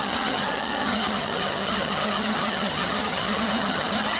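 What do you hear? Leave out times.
Electric drill running a countersink bit into a wooden board, boring the recess for a screw head. The motor's pitch wavers as the bit cuts.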